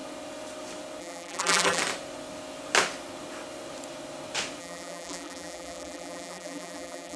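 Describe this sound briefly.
Macintosh Plus's SCSI hard drive spinning with a steady hum while its heads seek in irregular sharp clicks during a surface test.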